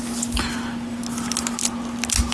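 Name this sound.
plastic wrapper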